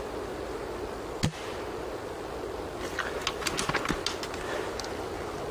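Shot from a spring-powered Silverback SRS A2 airsoft sniper rifle: one sharp crack about one and a half seconds in, followed about two seconds later by a quick run of lighter clicks.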